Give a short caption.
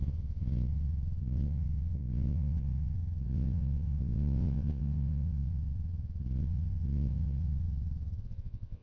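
Royal Enfield Classic 350 Reborn's single-cylinder engine running through a Gold Star-style aftermarket silencer held by hand at the exhaust outlet for a sound test.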